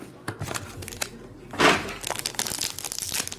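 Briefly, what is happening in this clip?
Plastic wrapping on a trading card box and the foil pack inside crinkling and tearing as they are pulled open by hand.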